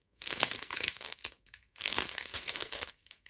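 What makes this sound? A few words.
plastic packaging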